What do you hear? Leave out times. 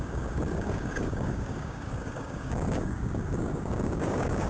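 Strong gusty storm wind buffeting the microphone: a loud, uneven rush, heaviest low down.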